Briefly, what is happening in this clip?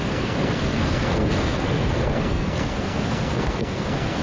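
Whitewater rapids rushing and splashing around a kayak's bow, heard close to the water.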